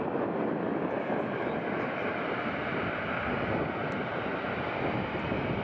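Steady jet engine noise from a Delta Boeing 737 taxiing onto the runway, its twin CFM56 turbofans running at low taxi thrust. It is recorded through a camcorder's built-in microphone.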